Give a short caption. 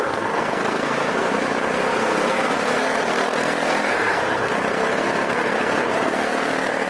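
Motorcycle engines running at low speed as a line of motorcycles rolls by.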